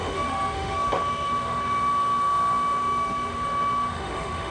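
Aircraft turbine engine running with a steady high whine over a low rumble, and a single short knock about a second in.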